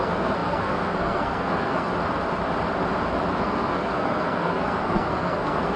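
Steady, even background hiss with no speech, unchanging throughout.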